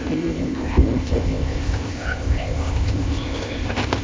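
A steady low rumble that swells in the second half, with brief murmured voice sounds in the first second.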